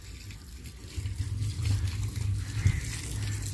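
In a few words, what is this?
water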